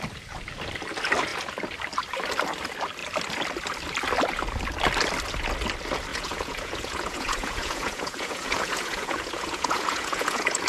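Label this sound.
stream water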